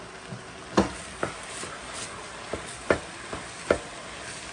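Wooden spatula stirring ground chicken and diced bell peppers in a frying pan, with a steady sizzle and several sharp knocks of the spatula against the pan.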